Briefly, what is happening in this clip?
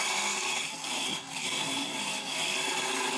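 Wood lathe running with a steady hum while a hand-held turning tool hollows the inside of a spinning wooden vessel. The cutting makes a rough scraping, shaving sound that comes in passes.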